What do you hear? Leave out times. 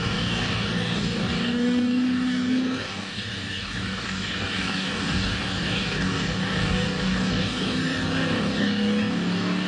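A Steeda-modified 2006 Mustang GT's V8 pulling hard at speed on a race track.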